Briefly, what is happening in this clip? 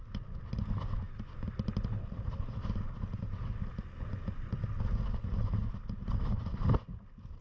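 Heavy wind rumble on the microphone with constant rattling and small knocks from moving fast down a rough trail.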